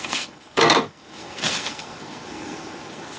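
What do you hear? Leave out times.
Small model steam engine parts being rubbed by hand on 800-grit wet-and-dry abrasive paper on a flat plate, lapping their faces flat: a fast run of scraping strokes.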